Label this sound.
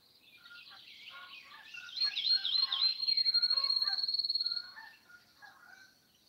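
goose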